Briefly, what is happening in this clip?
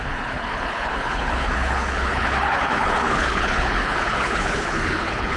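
Road traffic on a town main street: a steady hiss of passing cars' tyres and engines, swelling louder several times as vehicles drive by.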